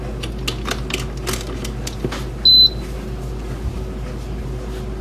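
Instant Pot electric pressure cooker giving one short, high beep about two and a half seconds in as it is plugged in and powers on, with a few light clicks around it.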